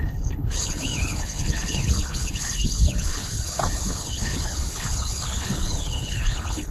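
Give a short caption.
Wind rumbling on the microphone over a fast, fine, high-pitched clicking: a fishing reel's drag paying out line to a big tarpon. A few short bird chirps come and go.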